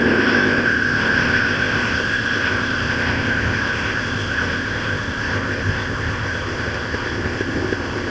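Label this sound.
motorcycle engine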